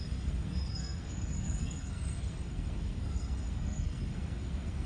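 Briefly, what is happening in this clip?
Steady low rumble of wind buffeting the microphone, with a few faint, brief high-pitched chirps.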